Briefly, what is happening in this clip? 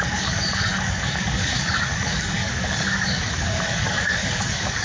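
Outdoor background: a steady low rumble.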